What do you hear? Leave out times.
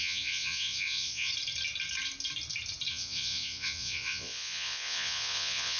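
Oil heating in a large iron wok over a wood fire, crackling and hissing.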